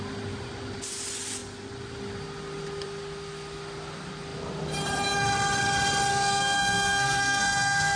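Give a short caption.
CA1325 CNC router's air-cooled spindle running with a steady whine while the bit cuts grooves into particleboard.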